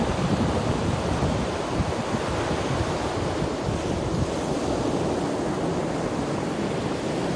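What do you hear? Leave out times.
Ocean surf breaking and washing up over coral and rocks on a sandy beach.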